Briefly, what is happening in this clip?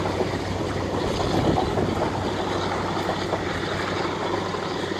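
Class 35 Hymek diesel-hydraulic locomotive D7017 pulling away under power with its train, its Maybach V16 diesel engine running loud.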